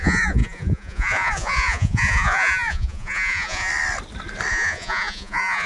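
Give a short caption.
A flock of house crows cawing constantly, many harsh calls overlapping as they squabble over food.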